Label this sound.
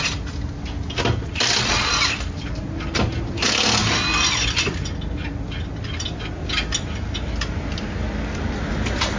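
impact wrench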